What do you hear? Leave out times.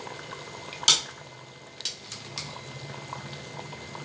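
Meat stock boiling hard in a steel pot, a steady bubbling, at the full boil where the rice goes in. A few sharp knocks sound over it.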